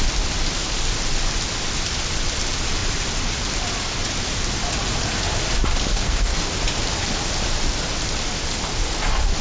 Soundscapes > Nature
Ambience Outdoor WetSnow
cold, wet, slush, soundscape, atmosphere, ambient, background, footsteps, weather, nature, field-recording, soft, winter, snow